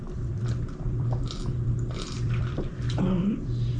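Eating at a table: chewing and biting with scattered light clicks of plastic forks on plates, over a steady low hum. A short voiced sound about three seconds in.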